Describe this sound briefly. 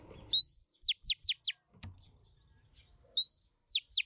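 Female oriental magpie-robin calling.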